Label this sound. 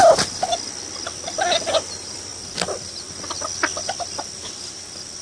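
chicken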